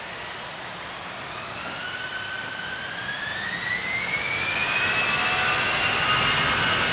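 Airbus A320's CFM56 turbofan engines spooling up for takeoff: a jet roar with a whine that climbs steadily in pitch for a few seconds and then holds, the whole sound growing louder.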